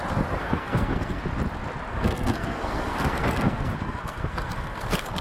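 Wind rushing over the microphone of a moving bicycle, with irregular sharp clicks and knocks as the bike rattles along.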